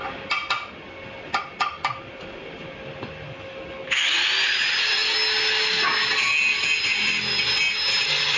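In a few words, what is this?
angle grinder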